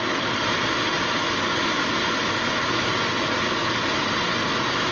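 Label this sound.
electric kettle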